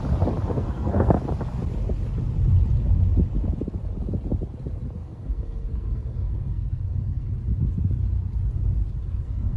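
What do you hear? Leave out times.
Interior drone of a 2020 Hyundai Veloster Turbo moving slowly: a steady low hum from its turbocharged four-cylinder engine and tyres, heard inside the cabin.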